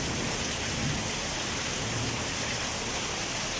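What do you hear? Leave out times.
Heavy rain pouring steadily.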